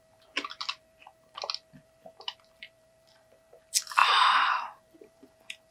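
Close-miked chewing and small wet mouth clicks as chicken nuggets are eaten and soda is sipped through a straw. About three and a half seconds in there is a loud breathy exhale lasting about a second.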